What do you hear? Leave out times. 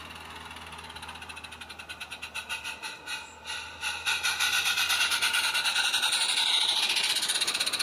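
7/8ths-scale live steam garden railway locomotive chuffing past at close range.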